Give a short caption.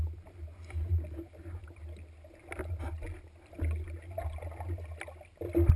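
Muffled underwater water noise picked up by a camera in its housing mounted on a speargun.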